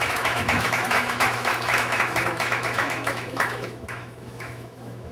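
Audience applause, many hands clapping, dying away about four seconds in.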